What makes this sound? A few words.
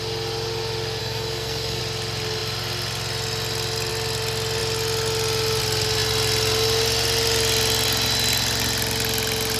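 skid steer engine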